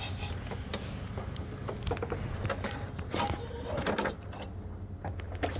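A string of irregular sharp knocks and clicks over a steady low hum, loudest about three and a half seconds in.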